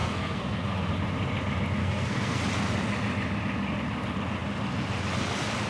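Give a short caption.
A passing train.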